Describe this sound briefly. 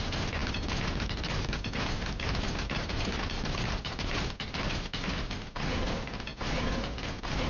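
Many metallic clanks and thuds in quick, uneven succession: the stomping legs of a swarm of small spider-legged robots marching forward.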